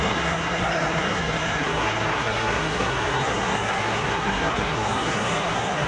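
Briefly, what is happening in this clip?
A diesel-electric locomotive passing close by at low speed, its engine running with a steady low drone.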